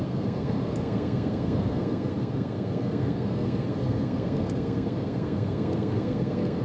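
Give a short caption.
Steady cabin noise of an Embraer 170 in its climb after takeoff: its two GE CF34-8E turbofan engines running at climb power and air rushing past the fuselage, with a faint steady whine.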